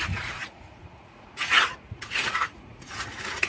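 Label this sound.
trowel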